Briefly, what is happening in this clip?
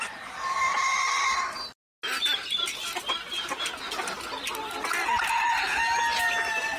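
Chickens calling.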